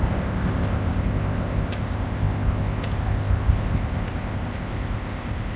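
Steady city traffic noise, an even low rumble, with a few faint short high chirps.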